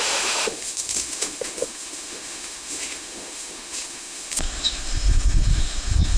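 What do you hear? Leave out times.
Shallow water trickling over rocks in a small stream.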